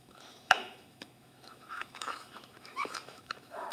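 Very sticky slime being worked with the fingers and pulled from a small plastic jar: a run of small wet clicks and squelches, with one sharp click under a second in.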